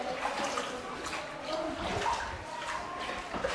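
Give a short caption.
Water splashing and sloshing around a small rowboat moving through a cave, in irregular strokes over a steady wash.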